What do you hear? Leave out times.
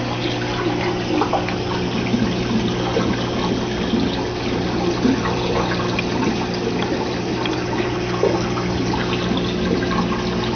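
Saltwater aquarium's water circulation running: steady trickling and bubbling water over a constant low hum.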